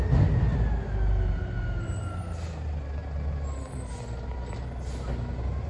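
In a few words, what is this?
garbage truck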